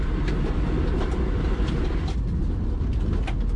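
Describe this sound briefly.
Car engine running hard, its pitch rising and falling as the driver works the throttle, heard from inside the cabin. Tyres are crunching over loose dirt and gravel on a rallycross course, with a constant crackle of grit and stones striking the car.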